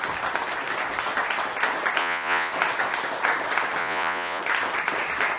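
Audience applauding, many hands clapping densely and steadily, with a short held tone rising above the clapping near the end.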